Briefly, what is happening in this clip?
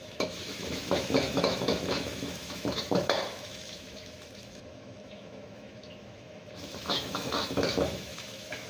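Hot oil and chopped aromatics sizzling in a steel wok over a gas burner. A metal ladle scrapes and clanks against the wok in several bursts as the food is stir-fried.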